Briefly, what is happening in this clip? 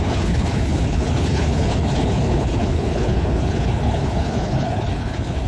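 Railway tank cars and boxcar-style equipment cars of a freight train rolling past on the track: a steady, heavy rumble of wheels on rails.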